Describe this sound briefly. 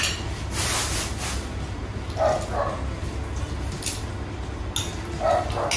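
A metal fork or tongs clinks sharply against a plate and bowl several times while raw chicken pieces are handled for breading.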